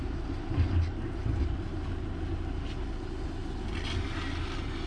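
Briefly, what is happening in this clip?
Septic-tank suction truck's engine and vacuum pump running steadily while sucking out a septic tank.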